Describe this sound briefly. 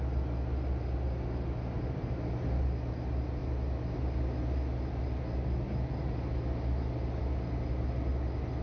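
A towing tug's diesel engine running steadily, heard on deck as an even low drone with no change in speed.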